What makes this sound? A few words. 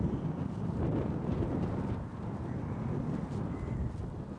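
wind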